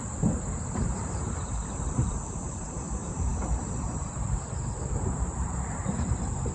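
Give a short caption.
Crickets and other grass insects chirring: a faint, steady, high-pitched buzz with a soft low rumble underneath.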